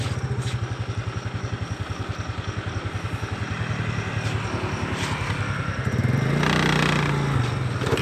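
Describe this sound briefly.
Motorbike engine running while under way.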